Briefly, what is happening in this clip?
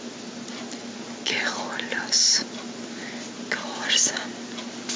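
Soft whispering in short separate words or phrases, with pauses between them and a few small mouth clicks.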